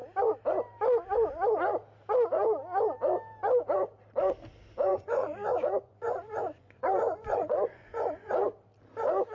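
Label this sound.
dog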